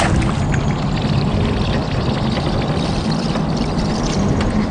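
Water rushing and gurgling steadily around a small fishing boat's hull. A brief sharp swish comes just at the start.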